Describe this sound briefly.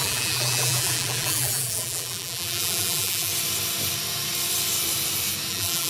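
Handheld angle grinder with an abrasive disc grinding the chrome surface of a steel hydraulic cylinder rod.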